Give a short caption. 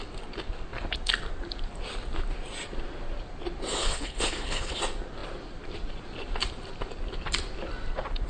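Close-miked eating sounds.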